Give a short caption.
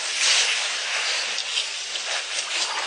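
Water splashing and trickling as elephants wade and drink, a continuous wash with many small splashes.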